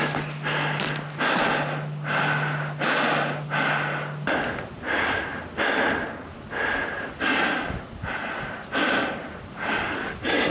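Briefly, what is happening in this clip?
A hiker breathing hard and fast through the mouth from the exertion of a steep climb, breaths in and out following each other in a quick, even rhythm.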